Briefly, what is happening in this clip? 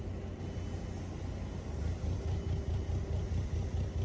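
Steady apron machinery hum with a faint whining tone.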